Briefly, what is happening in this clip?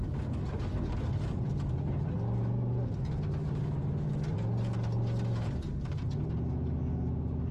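Formula Offroad buggy's engine heard from inside the cockpit, revving up and dropping back over and over in short surges.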